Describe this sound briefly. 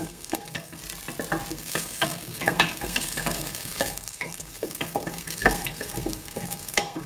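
Shallots, garlic and ginger sautéing in a little oil in a steel pan, sizzling while they are stirred, with many scrapes and clicks of the stirring utensil against the metal.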